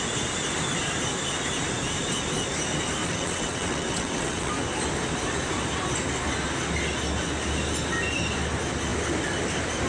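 Children's fairground carousel of toy cars and motorbikes turning, its running machinery and track making a steady mechanical noise.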